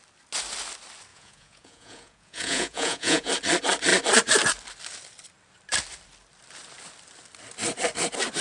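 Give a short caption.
Small hand saw cutting through a dry dead branch in quick back-and-forth strokes. The strokes come in bursts.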